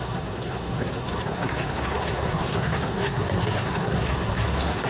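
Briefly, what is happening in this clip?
Pork chops and potatoes simmering in sauce in a metal wok: a steady bubbling.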